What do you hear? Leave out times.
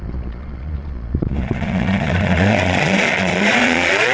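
Snowblower engine running steadily.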